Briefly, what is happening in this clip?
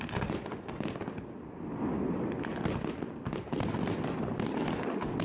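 Fireworks display.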